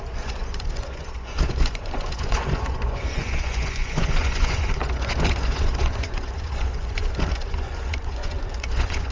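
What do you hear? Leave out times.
A cyclocross bicycle riding over the course, heard as a low wind rumble on the microphone with scattered clicks and rattles.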